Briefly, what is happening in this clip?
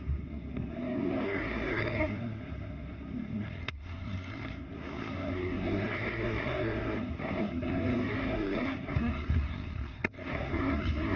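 Utility ATV engine revving up and down over and over as the throttle is worked through a race course, heard close from the machine itself.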